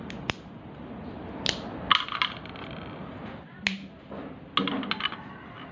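Dried cinnamon sticks being snapped by hand into small pieces: a scattered series of sharp cracks and short crackles, about half a dozen in all.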